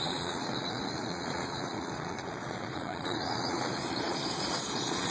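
Radio-controlled truck driving over dirt and dry grass: a steady noise from its motor and tyres, with no clear pitch.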